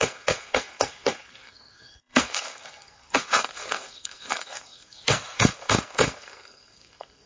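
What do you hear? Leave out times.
Machete chopping and knocking at a papery ant nest on a branch, breaking it open for the ant eggs: short runs of sharp strikes.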